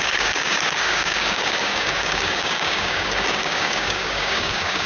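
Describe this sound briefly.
HO-scale E5 series Shinkansen model running over a model truss bridge, its wheels rattling and clicking on the track.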